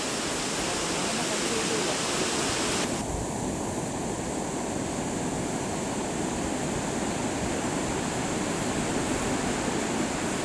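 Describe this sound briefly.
Water rushing steadily over a river weir.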